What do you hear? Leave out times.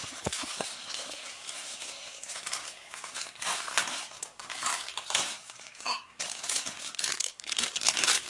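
Plastic toy packaging crinkling and rustling in irregular bursts as it is handled and pulled open.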